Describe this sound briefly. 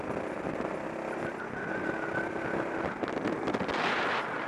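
Go-kart engine running hard under the driver, its pitch rising and falling over and over as the kart accelerates and slows through the lap.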